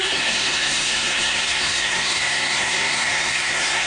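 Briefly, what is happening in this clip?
Canister air horn blaring as a hydraulic press crushes its can: a steady horn tone.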